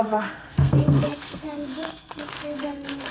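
Talking, partly a child's voice, with a short loud thump about half a second in as groceries are handled.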